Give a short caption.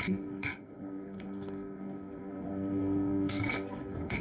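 Metal spoon clinking and scraping against a plate while scooping up food, with several sharp clinks spread through. A steady low hum runs underneath.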